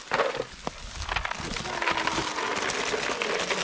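Acorns being poured into a plastic bag: a dense clatter of nuts knocking together with plastic rustling, a short spill near the start and a longer, steadier pour through the second half.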